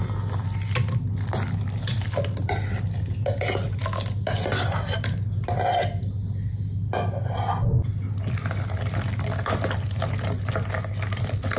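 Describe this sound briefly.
A metal spoon beating thick malai (milk cream) by hand in a stainless steel bowl.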